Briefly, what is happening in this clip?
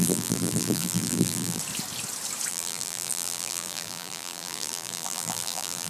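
Water from a small garden-pond cascade trickling and splashing into the pond.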